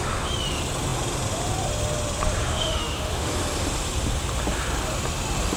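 Outdoor ambience: a steady low rumble, with a bird's short falling chirp repeated about every two seconds and a few faint clicks.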